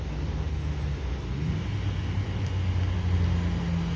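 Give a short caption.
Honda Fit's 1.5-litre inline-four running at low revs through a Spoon N1 cat-back exhaust and B-pipe as the car rolls slowly toward the listener, its deep exhaust note growing louder as it approaches.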